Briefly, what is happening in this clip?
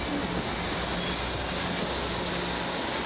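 Amtrak Pacific Surfliner bilevel passenger cars rolling slowly past as the train departs, a steady rumble of steel wheels on rail with faint, thin wheel squeals now and then.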